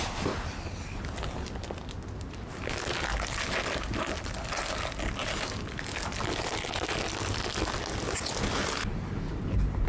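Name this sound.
plastic wrap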